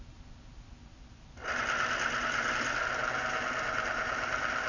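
Electric pencil sharpener switching on about one and a half seconds in as a wooden pencil is fed into it, then running steadily with a whirring grind as it sharpens the pencil.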